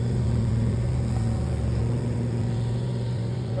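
Excavator's diesel engine running at a steady idle: a deep, even hum that does not change.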